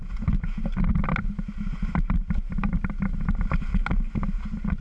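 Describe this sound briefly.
Skis scraping and chattering over firm, crusty snow on a fast downhill run, with heavy wind buffeting on the camera's microphone.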